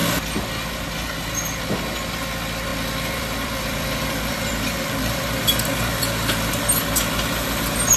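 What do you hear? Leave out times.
Heavy diesel earthmoving machinery engine running steadily, with a few short knocks.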